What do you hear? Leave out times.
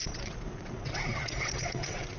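Spinning reel being cranked close to the microphone: faint, uneven whirring and clicking that comes and goes in short stretches, with rustling of clothing and the camera mount.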